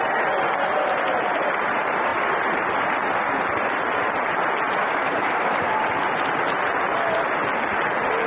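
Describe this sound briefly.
Large arena crowd applauding steadily, a dense wash of clapping that holds at one level throughout.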